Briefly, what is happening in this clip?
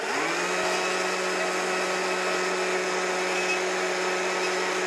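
Stihl battery chainsaw running at full speed with a steady whine, trimming a small mushroom carving. The trigger is let off and squeezed again several times.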